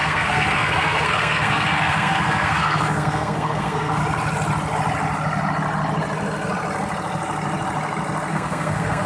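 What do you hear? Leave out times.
Nissan turbo diesel engine of a 125 kVA generator set running steadily, a continuous loud hum with a hiss on top.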